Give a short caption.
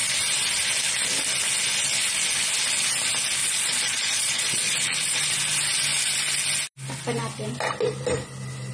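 Diced tomatoes sizzling in hot olive oil in a frying pan.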